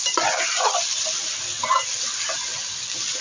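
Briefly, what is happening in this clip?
Chicken pieces sizzling as they fry in ghee in a metal karahi, with a steady hiss as the chicken's own water cooks off. A metal ladle stirs and turns the pieces, scraping and clinking against the pan now and then.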